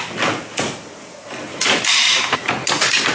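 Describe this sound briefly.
Irregular series of sharp mechanical clicks and clunks from the remote control box and the throttle and gear shift cable linkage on a 15 hp Johnson outboard being handled and worked.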